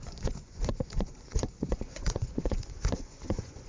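Running footsteps on a steep dirt hillside, a regular stride of about two and a half thumps a second, picked up by a chest-mounted camera on the runner's plate carrier so each footfall jolts the microphone.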